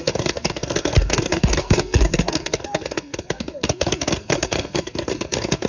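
Paintball markers firing in rapid, overlapping volleys, many sharp pops a second, with faint shouting underneath.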